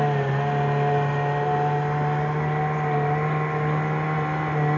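Small motor on a long wooden motorboat running steadily, a constant, unchanging engine hum.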